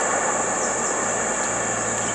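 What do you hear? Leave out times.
Insects drone steadily at a high pitch over a motor vehicle engine that runs and slowly grows louder.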